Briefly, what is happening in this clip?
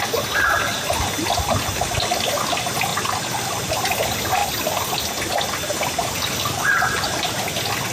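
Shallow stream flowing steadily over rocks, a continuous rushing and trickling of water.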